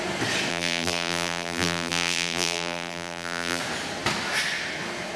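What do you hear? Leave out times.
Kickboxing sparring: gloved punches and shin-guarded kicks land as irregular sharp thuds, with short hissing swishes between them as the fighters move on the plastic-sheeted mat.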